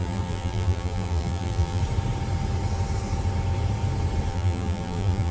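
Steady low rumble and hum of bakery machinery, with a few constant tones and a faint even hiss above it, such as the spray mist over the dough.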